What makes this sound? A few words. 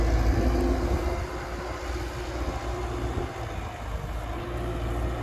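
diesel engine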